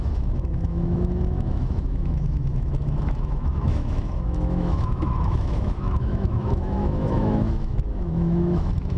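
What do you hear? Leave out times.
Mitsubishi Lancer Evolution V's turbocharged 2.0-litre four-cylinder engine, heard from inside the cabin, driven hard through corners. Its note rises and falls again and again as the car accelerates, lifts off and changes gear.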